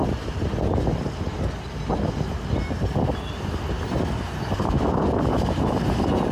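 Cat 966F wheel loader's diesel engine working as its raised bucket dumps rock into a dump truck bed, a low rumble broken by irregular knocks and clatter that grow louder about four and a half seconds in.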